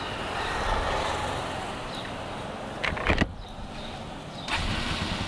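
Street traffic noise. A few knocks about three seconds in come from handling, and a low rumble comes up near the end.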